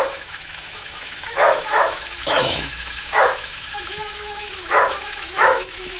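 A dog barking repeatedly, about nine short barks in singles and quick pairs, over the steady sizzle of fish deep-frying in oil.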